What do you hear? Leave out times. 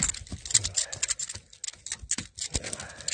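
A metal blade digging, scraping and prying in forest soil and pine-needle duff to dig out a matsutake mushroom.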